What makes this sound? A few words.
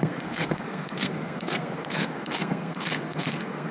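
fire steel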